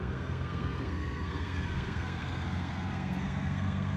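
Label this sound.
truck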